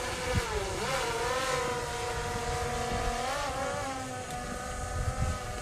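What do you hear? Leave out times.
A motor running with a steady hum.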